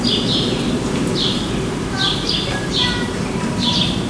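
Small birds chirping over and over, short high chirps about every half second, often in quick pairs, over a steady low background rumble.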